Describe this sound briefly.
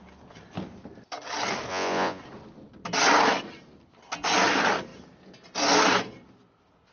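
Shovel scraping across the rusty steel floor of a dump trailer, pushing leftover sand and debris, in about seven strokes with short pauses between them.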